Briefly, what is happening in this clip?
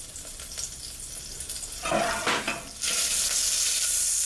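Butter melting and sizzling in a hot pot, foaming as it fries.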